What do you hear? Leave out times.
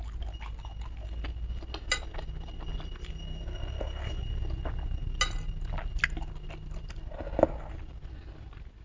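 Close-miked chewing and mouth sounds of someone eating beef meatball soup (bakso), with scattered clicks of a metal spoon against the bowl, one of them ringing on briefly.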